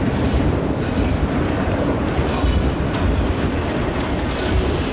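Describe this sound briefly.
Freight train of enclosed autorack cars rolling past close by: the wheels and cars make a loud, steady rumble and clatter on the rails.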